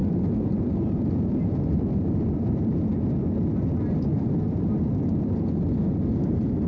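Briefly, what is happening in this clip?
Jet airliner cabin noise during the take-off run and climb-out: the engines at take-off thrust and the rush of air over the fuselage, a steady, loud, low noise.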